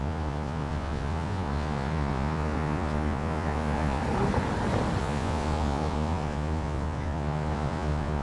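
Toyota Highlander SUV driving slowly past: a steady low rumble of engine and tyre noise that swells a little about halfway through as the vehicle comes closest.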